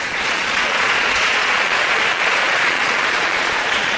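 Arena audience applauding, building over the first second, holding steady and easing off near the end.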